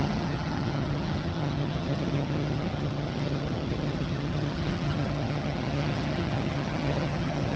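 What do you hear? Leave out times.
Sea waves surging in and breaking over shoreline rocks, a steady wash of surf.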